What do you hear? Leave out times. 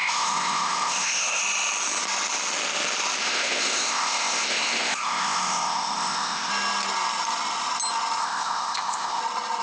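Band saw cutting aluminum extrusion.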